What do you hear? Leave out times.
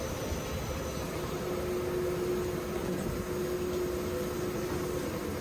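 Belanger automatic car wash machinery running.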